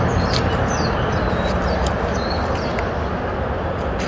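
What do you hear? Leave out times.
Outdoor ambience: a steady low rumble that slowly fades.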